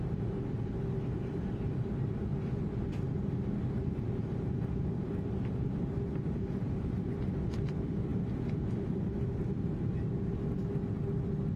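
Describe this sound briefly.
Airbus A320 heard from inside the passenger cabin while taxiing: a steady engine hum and rumble with two steady tones running through it.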